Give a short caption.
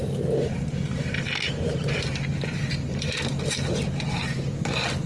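Hand-lever grease gun being pumped to grease a sway bar end link's fitting: a handful of separate metallic clicks and scrapes from the lever and coupler, over a steady low hum.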